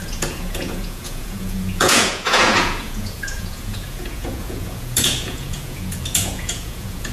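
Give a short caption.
Sporadic light metallic clicks and taps of snap ring pliers and hand tools working a small snap ring out of a Nissan RE4R01A automatic transmission.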